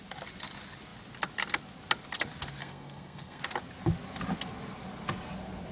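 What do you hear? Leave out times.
Car keys jangling and clicking in a Subaru Impreza's ignition as the key is worked and turned to switch the ignition on.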